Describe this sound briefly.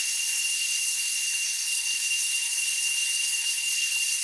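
Benchtop bandsaw running and cutting through a thin wooden template board: a steady high-pitched whine over a hiss.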